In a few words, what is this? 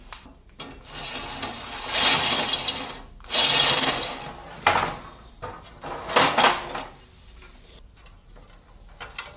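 cordless drill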